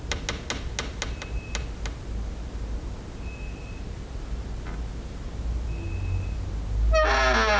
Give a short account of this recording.
cricket outside, exercising creaking with wooden doors inside